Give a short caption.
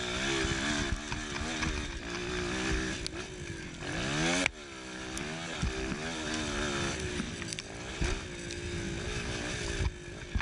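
Honda CRF230's air-cooled single-cylinder four-stroke engine revving up and falling off again and again as the bike is ridden hard over a motocross track, with brief knocks from the bumps. Heard from an on-board camera, with a rush of noise over the engine.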